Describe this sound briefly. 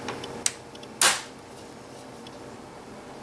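Plastic screen bezel of an HP ProBook 4440s being pried off the laptop lid: a run of small clicks as the clip tabs let go.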